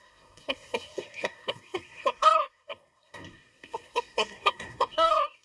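A person imitating a clucking hen with the voice: two runs of quick clucks, about four a second, each ending in a drawn-out squawk.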